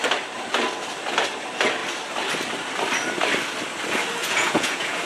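Passenger coaches and a trailing electric locomotive rolling slowly past, their wheels clacking irregularly over rail joints and points under a steady rumble.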